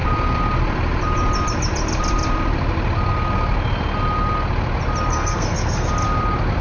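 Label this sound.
reversing alarm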